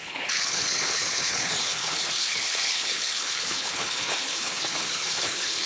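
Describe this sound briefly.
Husked coconuts knocking and a plastic sack rustling as they are handled by hand, with irregular clicks and rustles.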